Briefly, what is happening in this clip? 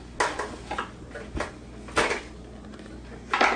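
Irregular knocks and clatter of toys on plastic high-chair trays: wooden peg-puzzle pieces tapping and a plastic pop-up ball toy being pressed.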